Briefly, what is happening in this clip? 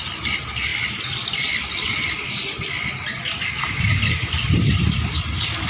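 Water sloshing and splashing as a net fish trap is hauled up out of a river.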